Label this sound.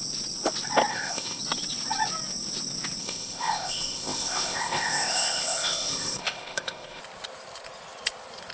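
bamboo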